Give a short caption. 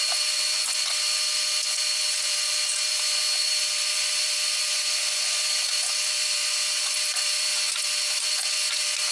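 Shop hand-tool and wall-mounting work.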